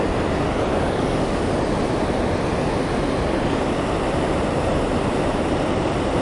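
Steady rushing of river water pouring over a low-head dam spillway, an even noise with no breaks.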